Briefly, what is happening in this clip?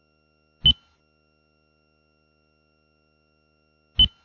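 Three short, high beeps from a Toyota navigation head unit's touchscreen, each acknowledging a press of the on-screen Type button as it steps to another satellite radio channel.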